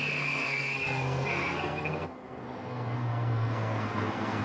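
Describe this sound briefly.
Car engine revving hard with repeated tyre squeals as the car is driven fast and swerves.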